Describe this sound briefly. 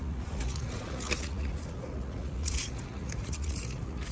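Plastic clothes hangers clicking and scraping on a clothing rack as garments are pushed along it by hand, a few sharp clicks scattered among light rustling, over a steady low hum.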